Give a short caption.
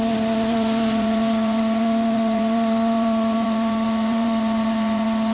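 Hammer crusher for PS ball running steadily: a loud, constant hum with a whine of overtones above it and a rushing hiss, unchanging in level.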